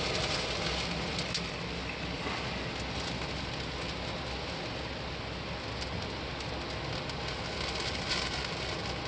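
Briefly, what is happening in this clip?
Iron oxide–aluminium thermite burning, jetting flame and sparks.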